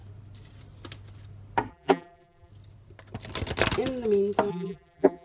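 A few sharp, separate clicks, typical of a lighter being struck and failing to catch, with a short burst of rustling handling noise past the middle.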